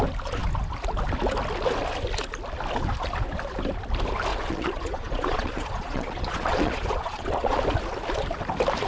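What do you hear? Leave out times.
Kayak paddling: water splashing and dripping from the paddle strokes, with wind rumbling on the microphone.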